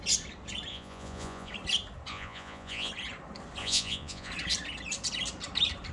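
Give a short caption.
A flock of budgerigars chattering, many short high calls overlapping without a break.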